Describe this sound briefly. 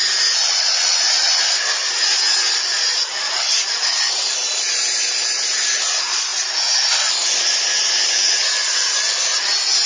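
Steel knife blank pressed against a spinning pedestal grinder wheel: a steady hissing rasp of steel being ground.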